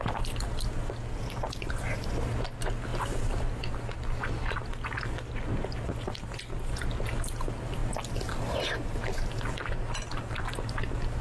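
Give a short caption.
Close-miked chewing of raw salmon rolls: wet mouth sounds with many small clicks, over a steady low hum.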